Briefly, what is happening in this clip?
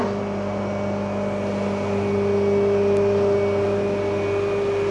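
Bobcat skid-steer loader's diesel engine running at a steady speed as it carries a round hay bale on its spear.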